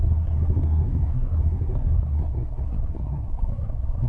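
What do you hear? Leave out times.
Caterpillar C9 diesel engine of a 2004 Neoplan AN459 articulated transit bus, heard from on board with the bus under way.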